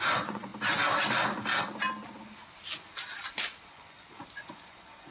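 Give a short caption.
Dovetail saw cutting wood in quick back-and-forth strokes, sawing the kerfs of half-blind dovetail sockets.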